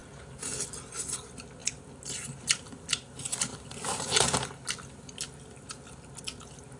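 A person chewing a mouthful of tteokbokki rice cakes close to the microphone, with many small wet mouth clicks. About halfway through there is a brief papery rustle as a tissue is taken.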